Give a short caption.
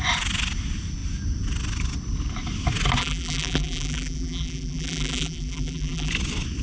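Domestic cat purring close to the microphone while being stroked.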